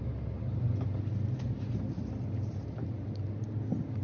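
Steady low background rumble, with a few faint light clicks.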